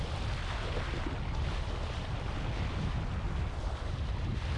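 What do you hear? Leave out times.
Wind buffeting a deck-mounted action camera's microphone, with water rushing and splashing past the hull of a Laser dinghy sailing fast in a fresh breeze. The sound is a steady, heavy rush with occasional louder splashes.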